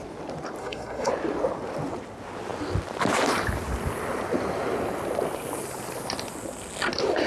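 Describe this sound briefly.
A long shore-jigging cast with a heavy spinning rod.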